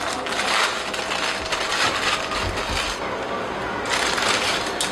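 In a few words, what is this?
plastic packaging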